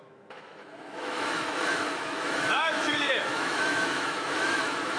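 Handheld leaf blower used as a wind machine, blowing at full power: a steady rushing noise that builds up about a second in, with a wavering motor pitch over it.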